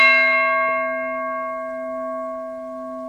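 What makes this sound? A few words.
bell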